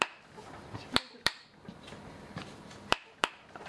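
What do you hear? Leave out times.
Sharp wooden knocks in short groups of two or three, about four groups in all. A wooden mallet is striking a Japanese chisel (nomi) to knock its wooden handle (tsuka) loose from the blade's tang.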